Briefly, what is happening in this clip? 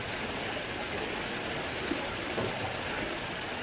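Small mountain waterfall pouring over rock: a steady rush of falling, splashing water.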